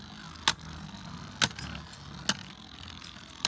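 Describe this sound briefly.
Two Beyblade Burst spinning tops whirring across a plastic stadium floor and clashing.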